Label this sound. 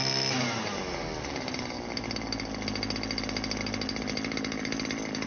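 brushcutter engine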